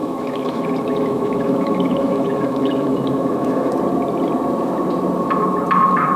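Recording made from the top of a tower of Lisbon's 25 de Abril suspension bridge: a steady drone of several held tones, with faint scattered clicks and chirps and a brief brighter hiss near the end.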